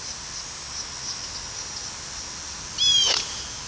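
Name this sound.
golf club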